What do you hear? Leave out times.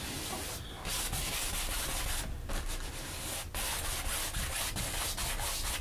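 A 2-inch brush swept over an oil-painted canvas in a series of scratchy rubbing strokes with short gaps between them, evening out thick wet mountain paint.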